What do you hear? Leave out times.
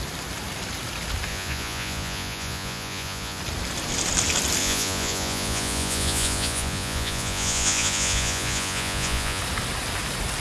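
Wind blowing dry fallen leaves, which rustle and skitter across asphalt in a steady crackly hiss over a low wind rumble.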